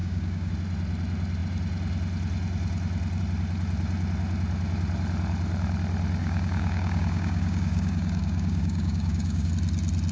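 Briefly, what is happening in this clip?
North American SNJ (T-6 Texan) trainer's nine-cylinder Pratt & Whitney R-1340 radial engine running steadily at low taxiing power, gradually growing louder as the plane taxis closer.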